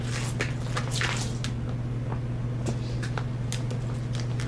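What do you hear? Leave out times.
Catalina macaw rummaging through a large plastic bowl of nuts, with nuts and shells clicking and clattering against the bowl and spilling out in irregular bursts. A steady low hum lies underneath.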